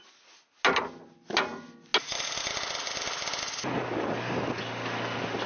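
Four hammer blows on metal on the underside of an Iveco Daily 4x4 van, two of them ringing. About one and a half seconds in, a loud fast rattling starts, and about three and a half seconds in it gives way to the van's engine and tyres as it drives along a sandy track.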